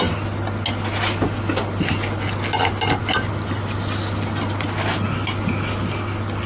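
Knives and forks clinking against plates as two people eat: scattered single clicks, with a quick run of three a little past the middle, over a faint steady low hum.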